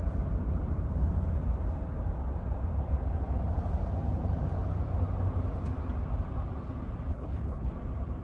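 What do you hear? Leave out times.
Ford F-150 Lightning electric pickup driving, heard from inside the cab.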